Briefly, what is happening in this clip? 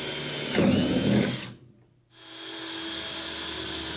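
Cordless drill/driver running a 3/16-inch bit through the metal sides of a wall sleeve to drill pilot holes. There are three separate runs, each steady.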